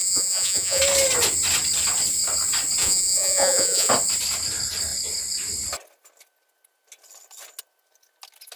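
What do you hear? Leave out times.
Steady night chorus of crickets.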